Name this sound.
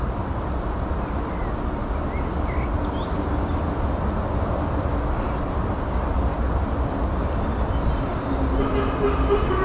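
ambience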